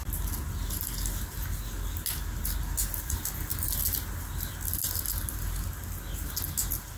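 Hands peeling the charred, papery skin off fire-roasted eggplants: faint crackling and squishing as the skin tears away from the soft flesh, with two sharper snaps.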